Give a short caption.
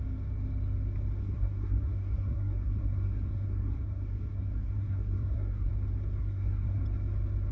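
A sailing yacht's inboard engine running at a steady speed, heard as an even low drone through the hull.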